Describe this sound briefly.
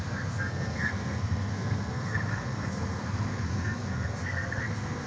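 Train running along the track, heard from inside the carriage: a steady low rumble of wheels and rails with scattered light clicks and knocks.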